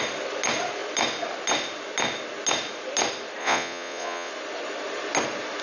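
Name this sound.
hammer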